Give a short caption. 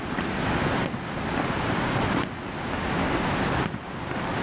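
Aerial firework shells bursting one after another in a rapid, irregular series of bangs over a continuous rumble of reports ringing off the buildings.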